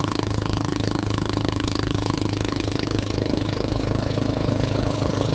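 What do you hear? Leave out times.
An engine running steadily with an even, rapid beat.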